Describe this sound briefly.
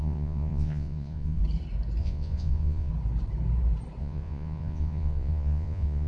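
Inside a moving minibus's cabin: the steady low rumble of engine and road noise as it drives along the circuit.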